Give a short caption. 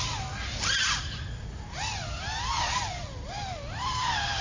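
Five33 Light Switch v2 FPV racing quadcopter, with 2207 2070kv brushless motors on a 6S battery, flying laps of a race course: the motor whine rises and falls in pitch with the throttle. It swells sharply for a moment several times as the quad sweeps past close by.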